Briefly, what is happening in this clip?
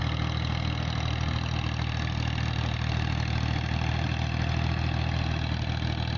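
Massey Ferguson 240 tractor's three-cylinder diesel engine running steadily as it drags a levelling plank through a flooded rice paddy.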